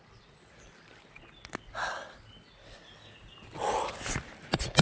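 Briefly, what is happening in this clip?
Handling sounds by the stream's edge: a few short splashing rustles and several sharp clicks as the angler moves his hands and the landing net.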